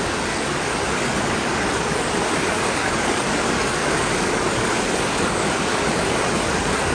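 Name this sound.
waterfall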